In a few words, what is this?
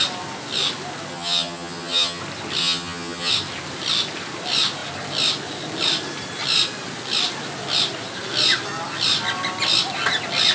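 bird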